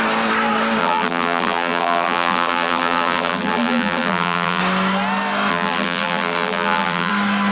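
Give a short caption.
Cars doing burnouts, engines held at high revs with the rear tyres spinning.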